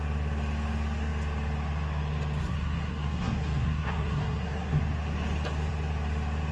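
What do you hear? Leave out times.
Excavator's diesel engine running steadily under working load.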